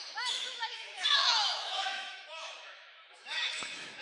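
Players' voices and short sneaker squeaks on the hardwood floor, echoing in a gymnasium, with a single basketball bounce near the end.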